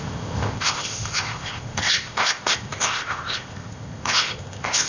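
Spoons tapping and scraping against bowls at a meal: a string of about ten light, irregular clinks, the loudest about two seconds in.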